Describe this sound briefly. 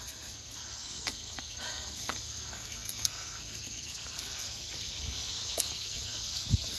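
Footsteps and rustling on leaf litter and creek-bank ground, with small clicks and handling bumps.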